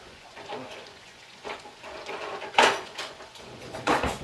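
Cookware and utensils clattering: a few light knocks, then two louder clanks about three and four seconds in.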